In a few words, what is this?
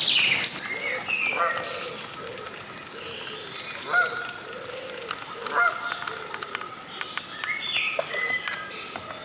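goose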